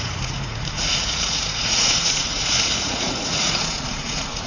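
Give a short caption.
Flame of an Eutalloy oxy-fuel powder-spray torch hissing and crackling as it plays on the glowing end of a steel shaft, building up the worn surface.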